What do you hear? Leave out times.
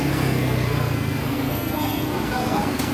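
A group of men's voices chanting together, over steady street traffic noise.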